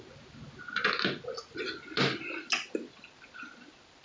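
Boiled crab legs being picked apart by hand: shells cracking and clicking in a few short, sharp snaps, the loudest a little after two seconds in.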